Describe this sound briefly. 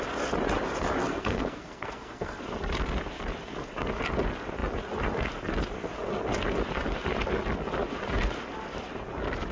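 Wind buffeting the microphone on a ferry's open deck over a steady rumble of the ship underway.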